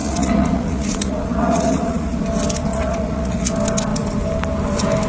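Knife slicing a peeled apple held in the hand, a run of small crisp cutting clicks with pieces dropping into a steel mug, over a steady low background rumble.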